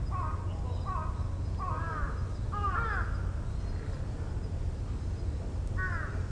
Zushiokukachōchō, Yamashina-ku, Kyōto-shi, Kyōto-fu, Japonia - gate in the forest
ambience in a forest on a rainy day. you can also hear a metal gate being open. (roland r-07)